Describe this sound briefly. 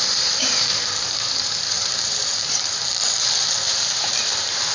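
Pechay and chicken sizzling steadily in an aluminium wok while a metal ladle stirs them, with a few clicks of the ladle against the pan.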